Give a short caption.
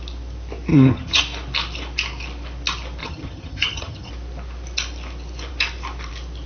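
Close-up mouth sounds of a person eating: chewing with scattered wet lip smacks and clicks.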